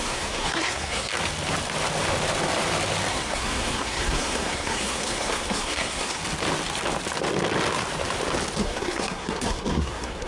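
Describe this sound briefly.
Dry concrete mix pouring from a paper sack into a plastic mixing tub with a steady hiss, broken by a few sharp knocks as the sack is shaken.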